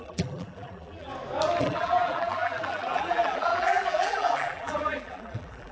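A football struck hard with a sharp thud, then a second thud about a second and a half later, followed by several seconds of men shouting across the pitch.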